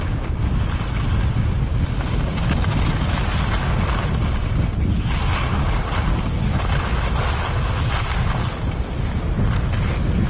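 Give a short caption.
Heavy wind rushing over the microphone while skiing downhill, with a hiss of skis on snow swelling and fading several times.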